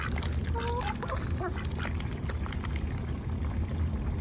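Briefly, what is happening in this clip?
Domestic duck dabbling in a muddy puddle, its bill making quick wet clicks.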